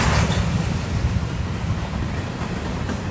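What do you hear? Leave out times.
Freight train cars rolling past close by: a steady rumble of steel wheels on the rails.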